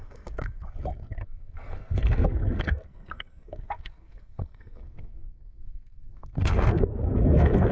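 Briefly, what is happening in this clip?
Scuba divers breathing through regulators in the water: short hissing inhalations and irregular gurgling bursts of exhaled bubbles.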